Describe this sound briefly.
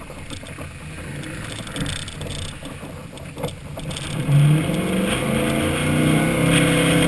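2007 Chevy Avalanche V8 with a Flowmaster exhaust, revving up in repeated surges and easing off between them as the truck is driven through soft dune sand.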